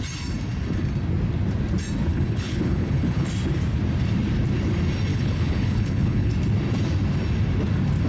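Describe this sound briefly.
Diesel freight train passing.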